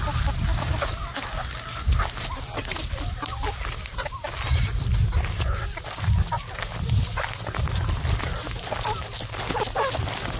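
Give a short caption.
A mixed flock of free-range chickens and roosters clucking on and off.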